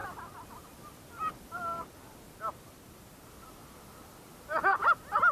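People on and around a banana boat giving short high shouts and calls, a few scattered ones and then a quick run of louder ones near the end.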